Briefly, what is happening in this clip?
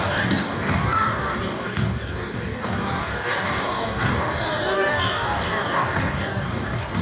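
A basketball dribbled on a hardwood gym floor, bouncing again and again, under the shouts and chatter of players and spectators echoing in a large gym.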